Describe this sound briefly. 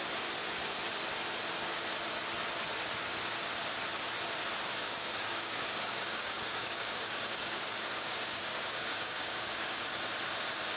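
Hydraulic drill jumbo working at a tunnel face: a loud, steady machine noise with no let-up.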